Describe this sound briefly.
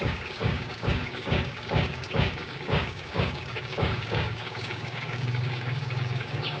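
A pan of bulanglang vegetable soup bubbling on a gas burner, a steady watery bubbling.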